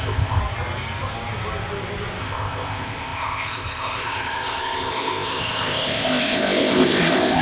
Silverstone Circuit, Towcester, UK - british motorcycle grand prix 2019 ... moto grand prix ... fp1 ...
british motorcycle grand prix 2019 ... moto grand prix ... free practice one ... some commentary ... lavalier mics clipped to bag ... background noise ... the disco in the entertainment zone ...
East Midlands, England, UK, 23 August 2019, 09:55